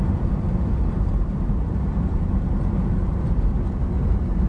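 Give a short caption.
Steady engine and road noise inside a moving car's cabin.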